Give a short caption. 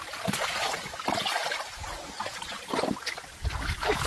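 Water splashing and trickling in bursts.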